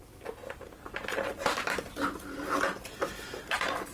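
Irregular clicks and clatter of power cables and their plugs being handled among the pedals of a guitar pedalboard, starting about half a second in, with sharper knocks about one and a half, two and a half and three and a half seconds in.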